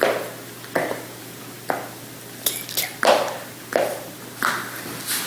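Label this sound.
taps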